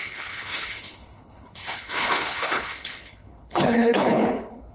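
A packet of cornflour rustling and crinkling as spoonfuls are scooped out and tipped into a mixing bowl, in three spells of rustle. A brief louder sound comes about three and a half seconds in.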